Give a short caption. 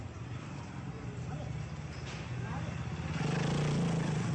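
Harley-Davidson X440 single-cylinder engine running.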